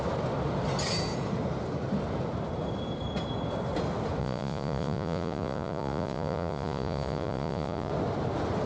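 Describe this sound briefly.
Freight train of autorack cars rolling past: a steady rumble of steel wheels on rail, broken several times by brief high-pitched wheel squeals.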